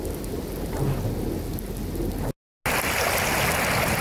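Rain falling on standing floodwater, with a low rumble underneath. About two and a half seconds in it cuts off briefly to silence. Then comes the louder, steady rush of a muddy flash flood pouring through a dry-valley channel after heavy rain.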